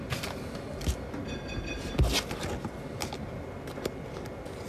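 Trading cards being handled: faint rustles and scattered light clicks, a little louder about two seconds in and again near the end.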